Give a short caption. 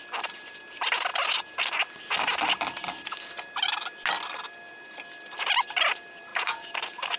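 Sandpaper being rubbed by hand over a 351M crankshaft journal.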